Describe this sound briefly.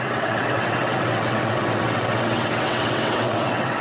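Large scroll saw running, its blade moving rapidly up and down as it cuts a wooden board along a template line. A steady mechanical drone with a few brief dips in level.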